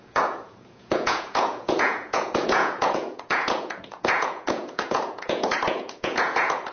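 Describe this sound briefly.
A slow clap by a small group of men.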